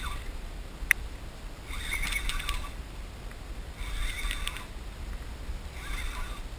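Fishing reel working in short bursts about every two seconds, under the load of a striped bass on a hard-bent rod. There is a sharp click about a second in and a low wind rumble underneath.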